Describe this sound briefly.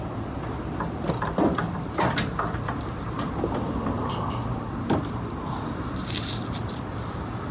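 A few sharp knocks from parts and tools being handled in a car's rear wheel well during rear shock absorber removal.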